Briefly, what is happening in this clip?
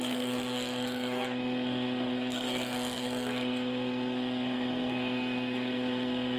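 Combination jointer and table-saw machine running with a steady motor hum. A board is fed over the jointer cutterhead in short passes, heard as about seven brief bursts of cutting noise in the first two-thirds.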